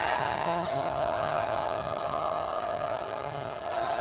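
Basketball bouncing on a hardwood gym floor over a steady background of crowd noise and scattered voices in the gym.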